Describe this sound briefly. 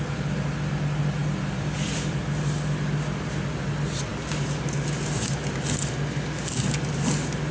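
Steady low droning hum.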